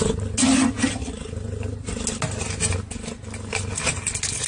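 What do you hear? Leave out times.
Domestic cat growling in short, low calls, with scattered scratchy clicks.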